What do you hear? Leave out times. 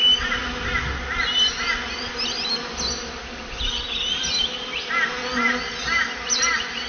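Honey bees buzzing around the hive entrance: a steady, soft drone of many bees in flight.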